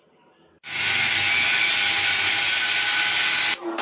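Stick (arc) welding on steel square tubing: the electrode's arc gives a loud, steady, hiss-like noise with faint steady whine tones. It starts about a second in and cuts off abruptly near the end.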